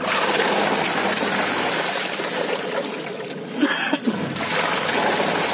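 Water churning and splashing in the wash tub of an Akari twin-tub washing machine as the pulsator starts up after the wash timer is set: a steady rushing wash sound.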